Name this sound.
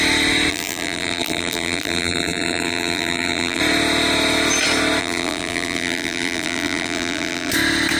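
hammer drill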